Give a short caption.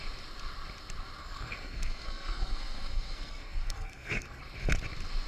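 Wind rushing over a bike-mounted or helmet camera microphone as a mountain bike rolls fast down a dirt trail, with tyre noise and sharp rattles and knocks from the bike.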